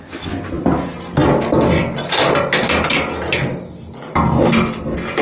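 Steel tailgate of a 1980 Dodge W200 stepside bed being wrestled into place on the bed, clanking, knocking and scraping against the metal in a string of irregular knocks.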